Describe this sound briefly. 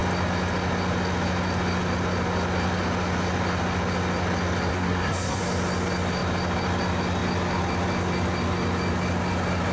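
MARC MP36PH-3C diesel-electric locomotive's EMD 16-645 diesel engine running steadily with a deep, even hum, close up.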